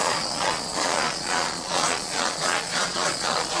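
Small handheld torch flame hissing as it is swept back and forth over wet acrylic paint, swelling and fading about twice a second. This is the torching step of an acrylic pour, done to pop air bubbles in the freshly poured paint.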